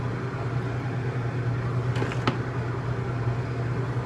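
Steady low hum of a running kitchen appliance or fan, with a couple of faint clicks a little over two seconds in.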